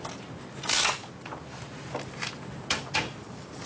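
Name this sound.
taps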